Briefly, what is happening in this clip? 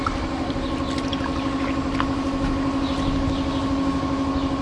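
A steady motor hum holding one pitch, with a few brief knocks.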